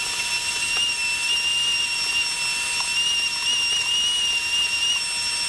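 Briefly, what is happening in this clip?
RIDGID wet/dry shop vacuum running with a steady high whine and hiss as it sucks out a car's footwell.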